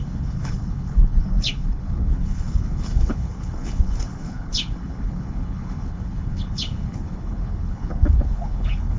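Chickens calling: short, high-pitched calls that fall in pitch, every second or two, over a low rumble.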